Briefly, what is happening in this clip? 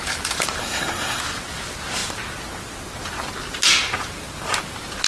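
Footsteps rustling on dry forest-floor litter.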